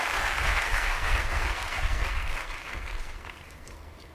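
Large seated crowd applauding, the clapping fading out about three seconds in.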